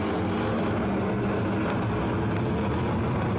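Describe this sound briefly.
NASA C-9 (a military DC-9) climbing away after takeoff, its twin JT8D turbofan jet engines running loud and steady.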